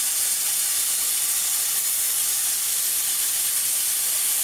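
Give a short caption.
Portable CNC plasma cutter's torch cutting steel plate: the plasma arc gives a steady, high hiss with no break.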